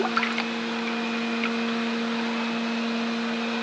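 Water splashing in a shallow tub for the first second as a hand lets go of a koi, then settling into steady water noise over a constant low hum.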